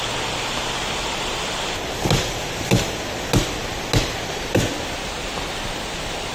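Hatchet chopping a dead branch: five sharp chops a little over half a second apart.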